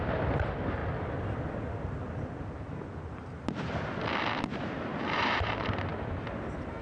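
Aerial firework shells bursting in the distance: about five sharp bangs, each trailed by a rolling rumble. Twice a hiss swells up and ends in a bang.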